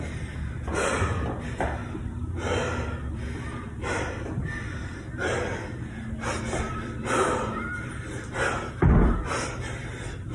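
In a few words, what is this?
dumbbell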